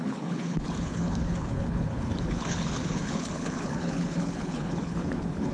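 Wind rumbling on the microphone over a steady low hum, with one sharp knock about a second in, just as the rumble starts.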